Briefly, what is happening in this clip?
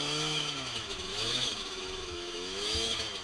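Dirt bike engine revving hard and easing off in quick swings while riding a trail.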